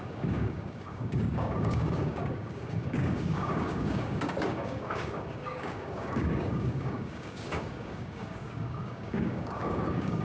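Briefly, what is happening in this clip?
Bowling alley: background voices, with scattered thuds and crashes of bowling balls and pins from the lanes.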